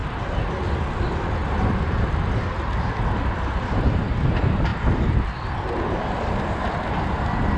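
Wind noise on the microphone of a GoPro mounted on a moving bicycle: a steady low rumble.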